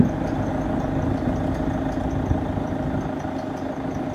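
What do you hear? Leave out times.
Steady hum of a vehicle standing with its engine or equipment running, carrying a couple of steady pitched tones, with a few light clicks.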